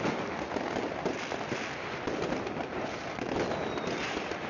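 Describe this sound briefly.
Dense barrage of fireworks: rockets bursting and firecrackers banging and crackling without pause, with a few short whistles of rockets heard through it.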